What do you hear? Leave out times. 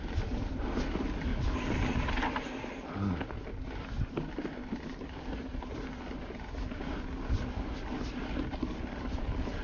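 Mountain bike being ridden along a dirt and sand trail: tyres rolling, and the bike rattling and knocking over the bumps, with a low rumble throughout. There are brighter, hissier stretches at times.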